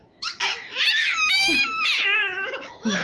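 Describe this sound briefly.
A toddler laughing and squealing in high-pitched bursts, four or so, with short pauses between them.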